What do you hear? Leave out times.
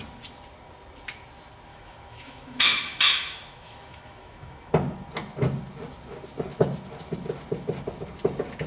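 A hand ratchet clicking in quick, irregular runs as it turns a socket on a long extension, working a rusted, drilled bolt loose.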